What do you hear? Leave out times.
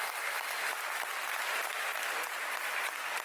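Crowd applauding, with many sharp individual claps standing out.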